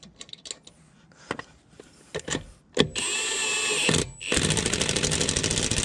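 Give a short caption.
Cordless impact wrench on a car's lug nut: faint clicks as the nut is started.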